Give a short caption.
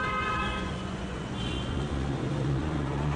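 Street traffic with car engines running, and car horns honking over it.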